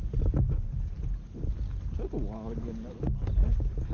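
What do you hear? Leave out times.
Gusty wind buffeting the microphone as a low rumble that surges and eases, with scattered small clicks and knocks of fishing tackle being handled on a kayak.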